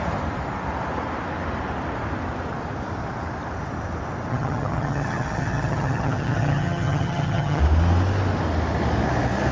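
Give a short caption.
Steady road traffic, with cars and vans passing on a multi-lane street.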